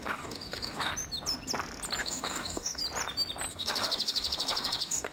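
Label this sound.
songbird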